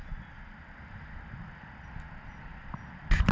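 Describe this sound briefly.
A finger rubbing and knocking against the action camera's lens and housing, right at the microphone.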